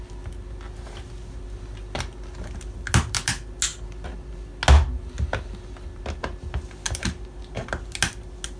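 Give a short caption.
Track spike shoes stepping on a plastic pocket calculator: irregular sharp clicks and taps as the metal spike pins and soles press on its case and keys, a few of them much louder than the rest.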